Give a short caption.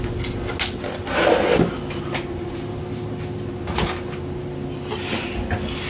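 Vinyl record jackets and packaging being handled.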